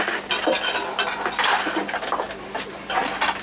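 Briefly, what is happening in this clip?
Tableware being handled on a dining table: china, serving dishes, cutlery and glasses clinking and knocking against each other.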